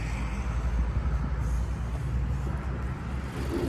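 Four-cylinder engine of a 2017 Holden Astra idling, a steady low hum.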